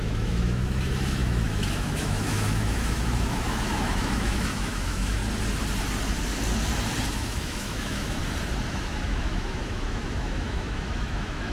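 Street traffic on a wet road: a vehicle passes with its tyres hissing on the wet surface, swelling and fading over several seconds. An engine hum is heard about a half to two and a half seconds in, over a constant low traffic rumble.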